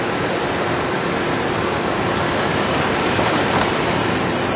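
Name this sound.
traffic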